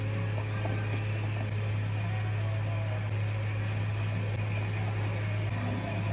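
A steady low mechanical hum that runs on unchanged.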